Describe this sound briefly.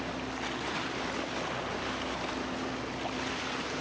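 Wind buffeting the microphone over choppy sea water.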